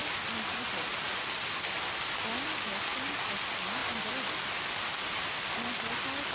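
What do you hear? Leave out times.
Steady rain, an even hiss with no breaks, with a faint voice murmuring quietly beneath it.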